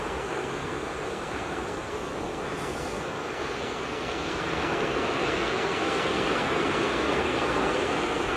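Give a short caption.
Ocean water washing over a rocky shore.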